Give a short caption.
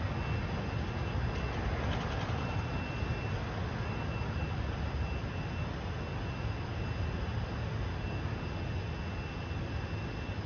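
City street traffic: a steady low rumble of engines and tyres with cars passing now and then, and a thin high whine that comes and goes.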